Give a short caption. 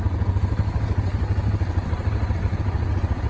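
Quad bike (ATV) engine running steadily while riding over a dirt track, a deep continuous drone.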